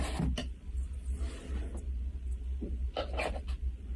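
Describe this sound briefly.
Cardboard box and packaging being handled as a computer mouse is lifted out: intermittent rustling, scraping and soft knocks, over a steady low hum.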